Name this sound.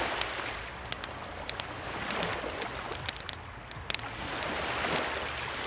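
campfire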